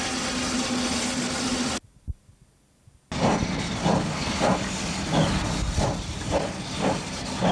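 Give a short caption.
Baldwin 2-6-0 steam locomotive No.1411 working with a steady hiss of steam.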